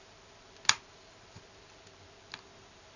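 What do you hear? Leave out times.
Sharp little clicks and taps of a screwdriver and a long black screw against the metal frame of an opened Hitachi Prius Note laptop as the screw is set in place. About seven separate clicks.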